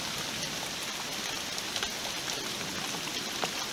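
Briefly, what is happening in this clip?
Steady rain falling in a thunderstorm, a dense even hiss of drops. Faint low rumbles of thunder swell under it a few times.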